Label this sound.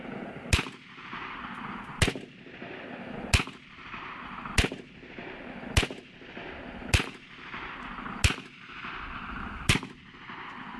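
airgun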